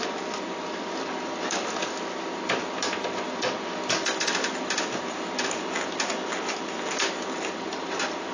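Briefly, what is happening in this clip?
Irregular small clicks and light rattles of plastic power-supply connectors and wiring being handled and pushed into place inside a steel desktop computer case.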